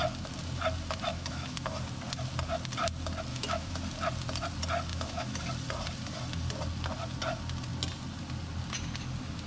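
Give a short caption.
Diced onion and shallots sizzling in oil in a nonstick wok, with wooden chopsticks stirring and scraping them in quick rhythmic strokes.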